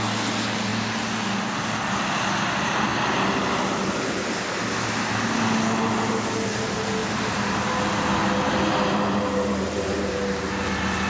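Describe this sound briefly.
Fire brigade vehicles pass one after another, engines running and tyres hissing on the wet road.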